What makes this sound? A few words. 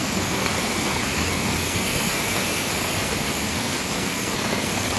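rain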